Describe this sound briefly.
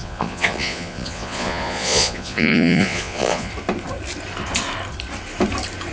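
Close-up eating sounds: fingers mixing wet curry and dhindo on metal plates, with chewing and lip smacks making many small wet clicks.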